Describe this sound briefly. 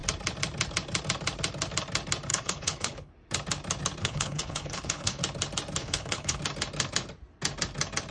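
Smith-Corona Sterling manual portable typewriter: a few scattered clicks.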